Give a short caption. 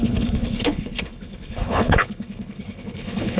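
Boat engine idling steadily.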